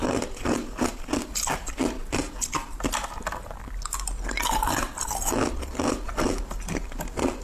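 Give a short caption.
Thin, brittle ice being bitten and chewed close to the microphone: a dense, continuous crackling crunch of many small sharp snaps. Loose thin ice pieces crackle and clink in the tray as fingers pick through them.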